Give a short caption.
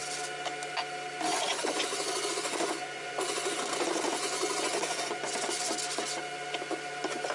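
Stiff-bristled brush scrubbing liquid adhesive remover into a boat's textured non-skid deck: continuous back-and-forth scrubbing.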